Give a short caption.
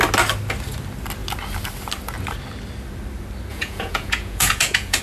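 Typing on a computer keyboard in quick runs of clicks.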